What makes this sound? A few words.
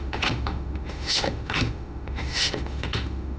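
trading cards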